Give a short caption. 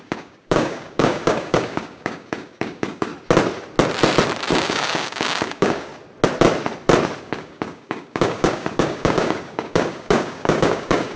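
J-Fireworks consumer firework battery firing: a dense, rapid string of launches and bursting bangs.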